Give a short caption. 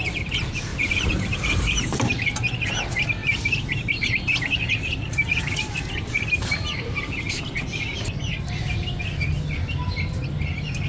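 Shamo Aseel chickens clucking over their feed.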